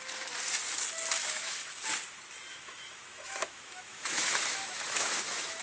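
Banana leaves rustling and crackling as they are cut with a long knife and handled, in two noisy stretches with a single sharp crack between them.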